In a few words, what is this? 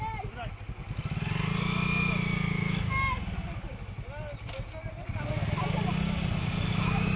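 engine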